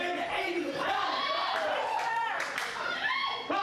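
A man preaching in a loud, excited voice through a microphone and PA, his pitch swooping up and down.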